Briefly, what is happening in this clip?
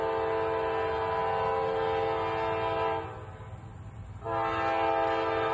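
An approaching CSX freight locomotive's multi-note air horn sounding long and short blasts in the grade-crossing pattern, repeated several times.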